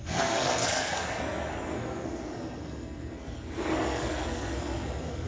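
Performance car engine idling in a concrete parking garage, revved hard twice: about half a second in and again about three and a half seconds in, each rev dying back to the idle.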